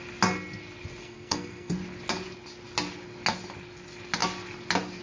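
Chicken and vegetables stir-frying in a wok with a low sizzle. Two wooden spatulas scrape and knock against the pan at irregular intervals, roughly every half second, as the food is tossed.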